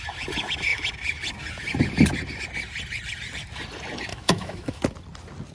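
Handling noise on a plastic fishing kayak while a hooked fish is fought: a steady crackling hiss, a heavy knock about two seconds in and a sharp click about four and a half seconds in.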